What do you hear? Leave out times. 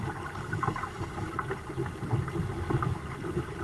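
Water lapping and slapping against the twin kayak hulls of a small sailing catamaran under way, with a few sharp knocks.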